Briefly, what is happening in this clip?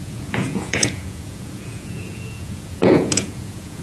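Shower door roller assemblies, chrome-plated metal bodies with nylon wheels, clicking and knocking as they are handled and set down on a tabletop: a few separate sharp knocks.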